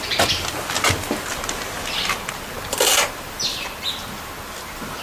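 Small birds chirping, each chirp a quick falling note, a few times. Scattered scuffs and knocks among them, the loudest a brief rustling scrape about three seconds in.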